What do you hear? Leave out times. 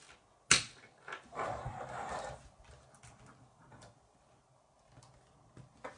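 Plastic K'nex rods and connectors clicking and snapping as pieces are pushed onto a model car, with scattered light clicks and scrapes.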